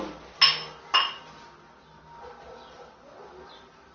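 Two sharp metallic clinks about half a second apart, from a pair of plate-loaded dumbbells held together and knocking against each other as they are moved.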